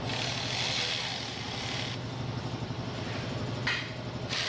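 A handheld power driver whirs in two spells of about two seconds each, spinning out the small Torx screws that hold a radiator fan. A sharp click falls between the spells. A steady low hum runs underneath.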